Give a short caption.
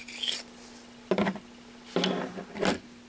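Resin replica of a composite pistol handled and taken apart: hard plastic parts clicking, sliding and scraping against each other.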